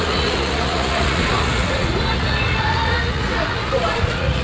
Walking in the night market, Traffic sound
18 November, 17:20